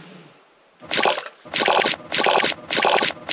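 A released cisco (lake herring) splashing in the water of an ice-fishing hole. There are five short splashes in a steady rhythm, a little over half a second apart, starting about half a second in.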